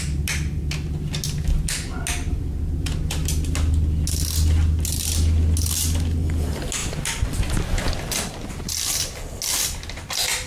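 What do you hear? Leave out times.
Ratchet wrench clicking in quick, irregular runs as camshaft cap bolts are turned down on an aluminium cylinder head.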